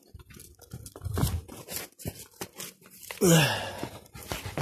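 Scattered light taps and scuffs of a small dog's paws and a ball on patio paving, mixed with rustling from the camera being handled. About three and a half seconds in, a short vocal sound falls in pitch.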